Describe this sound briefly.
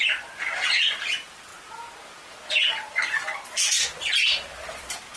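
Several budgerigars twittering in bursts of rapid chirping calls, with short quieter gaps between the bursts.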